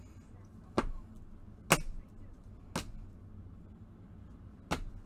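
Hard plastic card cases clacking together, four sharp clicks about a second apart, as they are handled one after another.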